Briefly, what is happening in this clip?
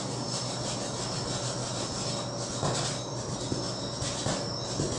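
Paintbrush rubbing and dabbing on a stretched canvas: faint soft strokes with a few light ticks, over a steady thin high chirring of crickets.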